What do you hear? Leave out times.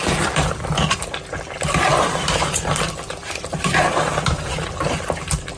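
Metal utensils clinking and scraping against a cooking pot, with irregular knocks.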